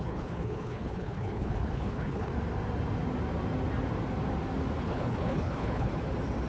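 Parking-lot tram running along the road, heard from on board: a steady rumble of engine and road noise that holds even throughout.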